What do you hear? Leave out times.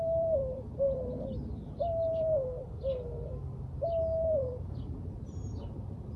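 A dove cooing.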